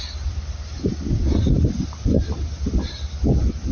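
Wind buffeting the handheld camera's microphone: a continuous low rumble, with irregular muffled gusts from about half a second in.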